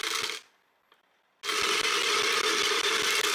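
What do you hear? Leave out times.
Comandante C40 hand grinder driven by an Aikamo motor base, its burrs crushing coffee beans: two brief bursts.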